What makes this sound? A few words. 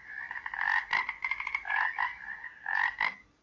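frog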